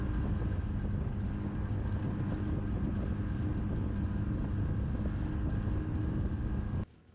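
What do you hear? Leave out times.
Inflatable boat's outboard motor running at speed with water rushing past the hull and wind buffeting the microphone.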